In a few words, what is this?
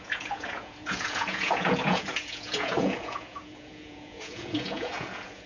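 water splashing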